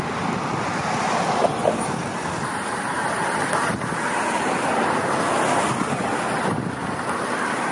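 Steady outdoor noise, an even rumbling hiss without any clear single source, that drops out for an instant near the end.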